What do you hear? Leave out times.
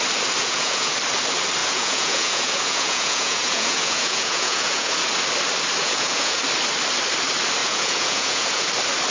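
Waterfall: water pouring down a rock face and splashing over wet rock slabs, a steady, unbroken rush.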